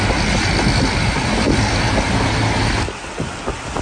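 Car driving along a road, heard from inside the cabin: a steady rumble of engine, tyres and wind that drops suddenly to a quieter rumble about two and a half seconds in.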